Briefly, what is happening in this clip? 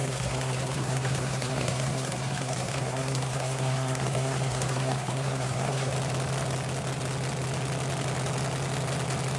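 Supercharged V8 of a nostalgia drag car, running through open zoomie headers.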